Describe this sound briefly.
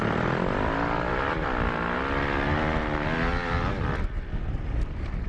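Dirt bike engine revving up and easing off again and again while riding.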